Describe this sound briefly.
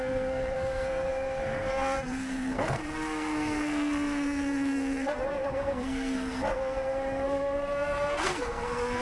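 Honda Hornet's inline-four engine through a straight-pipe exhaust with no muffler, under way.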